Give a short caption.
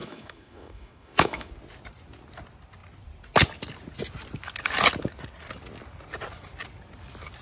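Fiskars Mini Maul chopping into wood rounds to split them.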